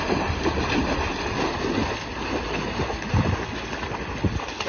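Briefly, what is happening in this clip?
Splashing of a person and a Siberian husky running through shallow water.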